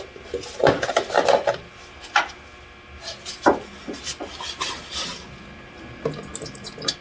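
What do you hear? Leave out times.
Sharp clicks and knocks of a plastic jug and cap being handled.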